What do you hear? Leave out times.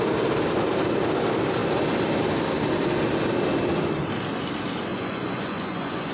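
Bean sprout bubble washing machine running, its spring-mounted vibrating screen making a loud, steady mechanical rattle and din.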